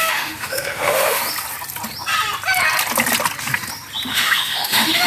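Chickens clucking, with a rooster crowing, in a series of short pitched calls.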